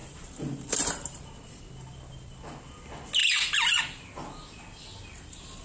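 Pet budgerigar fluttering its wings in a wire cage: a soft rustle about a second in, then a louder flurry of wing beats in two quick bursts about three and a half seconds in as it flies up to a higher perch.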